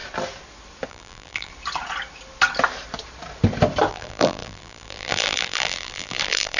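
Light clicks and taps of kitchen items being handled and set down on a glass-ceramic hob: a paper flour bag and a scoop. The taps are scattered and come more often in the second half.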